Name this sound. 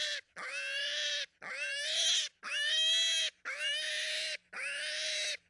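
pig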